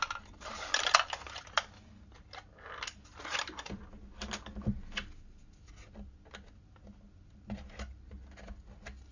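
Esc Welt Space Box, a laser-cut plywood puzzle box, being handled: small wooden pieces clicking, knocking and sliding against each other, busiest in the first couple of seconds and sparser after.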